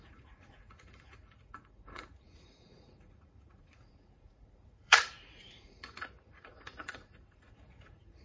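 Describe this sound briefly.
Ratchet wrench with a 13 mm socket clicking in quick runs as the two bottom bolts holding an oil cooler to its housing are backed out.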